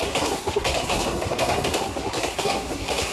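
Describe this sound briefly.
Express passenger train hauled by an electric locomotive running through a station at speed.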